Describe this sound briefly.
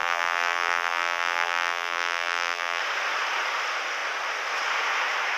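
Mountain stream rushing over a shallow, stony riffle: a steady hiss of running water.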